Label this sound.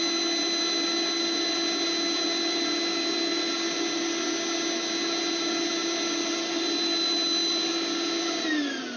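dust extractor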